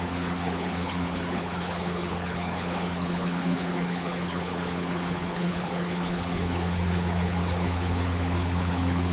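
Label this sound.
motor hum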